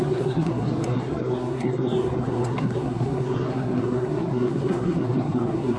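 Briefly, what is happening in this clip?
A small boat's engine runs steadily with an even hum. Light clicks and knocks of a net and fish being handled on the metal deck sound over it.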